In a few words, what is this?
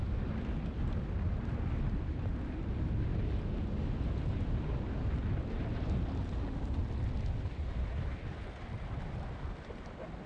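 wind noise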